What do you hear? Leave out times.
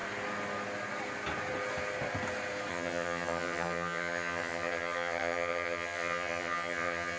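Heil front-loading garbage truck running with a steady engine note and whine while it is loaded at the curb.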